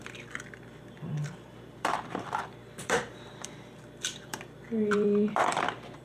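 Eggs being cracked one after another into a plastic container: several sharp shell cracks spaced about a second apart, the loudest near the end. A brief hummed note sounds about five seconds in.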